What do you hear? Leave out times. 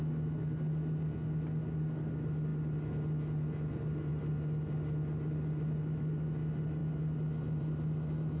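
Steady drone of an ATR 42-300's twin Pratt & Whitney PW120 turboprop engines and propellers heard inside the passenger cabin during descent.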